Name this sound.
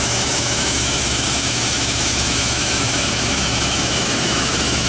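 pressure washer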